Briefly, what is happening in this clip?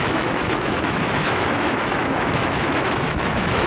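Strong, gusty wind buffeting the microphone: a loud, steady rushing roar that drowns out everything else.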